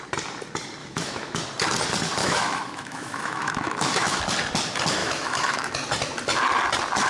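Paintball markers firing, a dense, irregular run of sharp pops and clicks with no pause.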